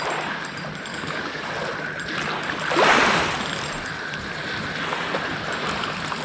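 Sea water lapping against the shore, with one louder wash about three seconds in that fades over about a second.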